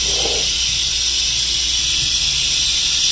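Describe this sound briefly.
Steady hiss of steam from a 1973 La Pavoni lever espresso machine.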